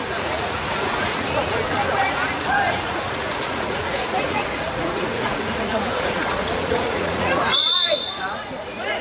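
Spectators chattering and calling out over the splashing of swimming water polo players; a referee's whistle blows once, briefly, about seven and a half seconds in.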